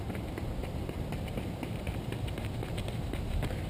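Light footfalls of a runner doing a skipping drill on a dirt path: quick, even steps about three or four a second.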